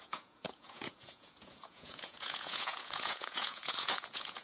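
Foil wrapper of a 2006 Bowman Chrome football card pack crinkling as it is torn open by hand, starting about one and a half seconds in. Before that, a few light clicks of cards being handled.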